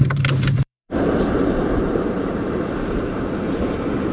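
A few sharp clicks over a steady low hum, broken off by a moment of silence about a second in; then an even, steady rushing noise for the rest.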